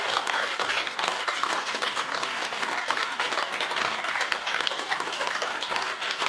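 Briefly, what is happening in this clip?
Audience applauding.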